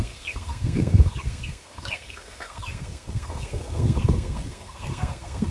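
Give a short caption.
Chickens clucking in the yard.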